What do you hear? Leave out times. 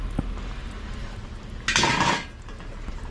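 Steel mesh strainer handled against a clay cooking pot as raw prawns are tipped into the hot curry.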